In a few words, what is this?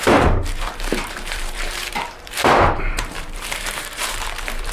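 clay block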